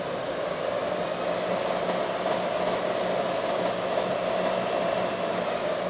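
Hobart Legacy 20-quart commercial stand mixer running steadily, its motor and gear drive turning the mixing attachment in the bowl. It gets a little louder about half a second in and eases off slightly near the end.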